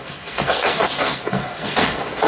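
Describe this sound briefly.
Full-contact karate sparring: punches, knees and kicks landing with irregular thuds on bodies and gi, mixed with the fighters' sharp exhaled grunts and feet on the mat.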